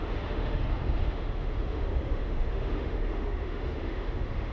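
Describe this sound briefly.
Boeing 777 airliner's twin jet engines on final approach.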